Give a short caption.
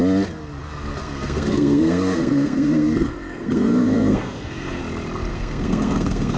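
Two-stroke Yamaha dirt bike engine revving up and down over and over under hard throttle, heard from a camera on the rider.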